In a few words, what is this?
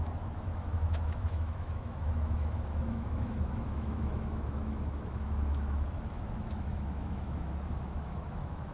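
vehicle engine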